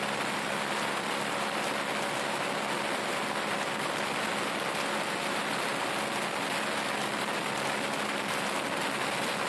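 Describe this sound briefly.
Small aircraft's engine and propeller running at a steady cruise, heard from the cockpit under a constant rush of wind.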